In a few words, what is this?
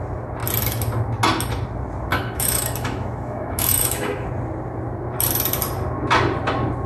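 ratchet wrench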